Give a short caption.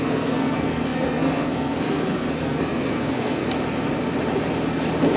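Steady running noise inside a JR Bantan Line diesel railcar travelling at speed: engine drone and wheel-on-rail rumble, with a few light clicks.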